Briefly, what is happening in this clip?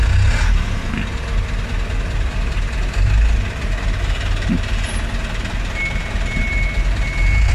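Light box truck's diesel engine idling.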